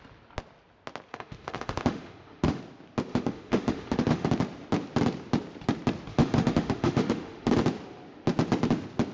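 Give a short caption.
Fireworks display: a dense, continuous barrage of sharp bangs and crackles.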